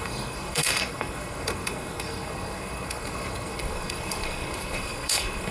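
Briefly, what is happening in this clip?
A few sharp clicks of small plastic pieces from an Operation-style board game being handled.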